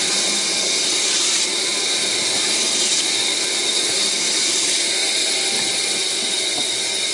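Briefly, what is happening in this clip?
JAI J550E electric band saw running, its blade ripping logs on the sawmill table, a steady hissing noise strongest in the high range.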